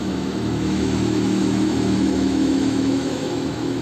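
A quiet, steady low-pitched hum with faint background noise, easing slightly near the end.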